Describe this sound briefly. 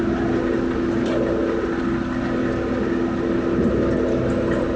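A steady electric motor hum, two even low tones over an airy hiss, unchanged throughout, most likely the kitchen range-hood fan running over the gas stove.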